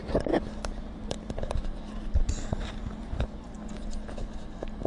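Close-miked eating of crispy fried chicken: irregular crackles, crunches and clicks of the breaded skin being chewed and the pieces handled, with a low steady hum underneath.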